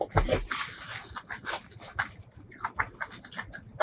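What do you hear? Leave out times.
Close-miked wet chewing and mouth smacking from someone eating spicy sauced seafood and enoki mushrooms: a quick, uneven run of sharp clicks and smacks.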